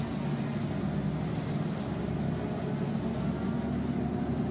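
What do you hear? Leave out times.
A light two-bladed helicopter running close by.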